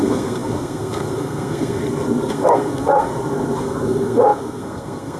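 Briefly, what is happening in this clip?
A dog barking: about six short single barks, two of them in quick pairs, over a steady low background hum.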